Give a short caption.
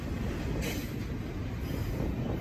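Double-stack intermodal container train rolling past: a steady rumble of steel wheels on rail, with several brief, higher-pitched bursts of wheel noise.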